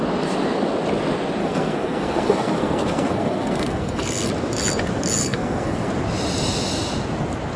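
Surf washing and wind on the microphone throughout, with a spinning reel (Penn Pursuit III 2500) being worked to bring in a hooked surfperch: its mechanism whirs and clicks in short spells between about three and a half and six and a half seconds in.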